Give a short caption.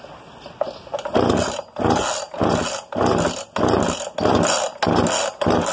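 Homelite XL two-stroke chainsaw being pull-started: about a dozen quick, regular tugs on the recoil starter cord, each a short rasping crank of the engine, and it does not catch. The saw is hard to start.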